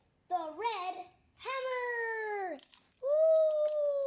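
A child's voice: a short phrase, then two long drawn-out sung calls, the first falling in pitch as it ends, the second held level and louder.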